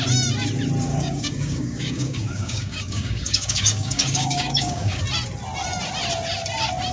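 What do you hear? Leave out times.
Zebra finches calling, many short nasal call notes overlapping in a busy chatter, with the flutter of wings as birds land.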